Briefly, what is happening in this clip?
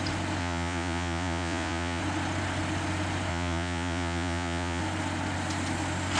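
Tracked drilling rig's diesel engine running steadily while its earth auger turns.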